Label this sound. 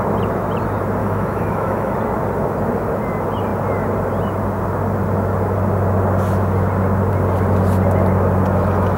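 motor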